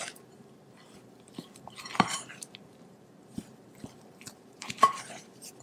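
Silicone spatula folding sifted cake flour into thick meringue batter in a glass bowl: soft scraping and squelching strokes. Two louder strokes come about one and a half and four and a half seconds in, each opening with a sharp tick.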